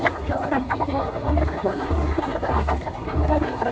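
Chatter of many voices among a crowd of shoppers and vendors in a busy open-air market, no single voice standing out.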